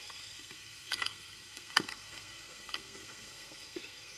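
Scattered light clicks and taps from monkeys and the rider moving about on a parked scooter, about five in all, the sharpest about two seconds in; the engine is not running.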